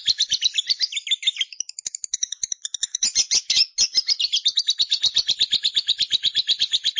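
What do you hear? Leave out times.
Lovebird 'ngekek': a few separate sharp chirps.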